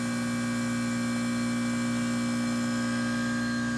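Trane XR13 heat pump's outdoor unit running in a forced defrost cycle with the outdoor fan stopped: the compressor gives a steady electrical hum.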